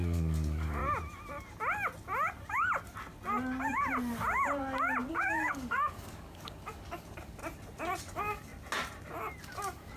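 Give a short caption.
Newborn Labrador retriever puppies squeaking and whimpering as they nurse and jostle for the mother's teats. The short, high, rising-and-falling squeals come in two bouts, and one pup seems unable to get a teat.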